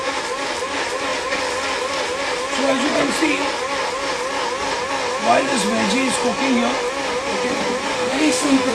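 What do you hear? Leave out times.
Electric blender grinding fresh coconut, green chillies, cumin and curry leaves with a little water into a fresh coconut-milk paste.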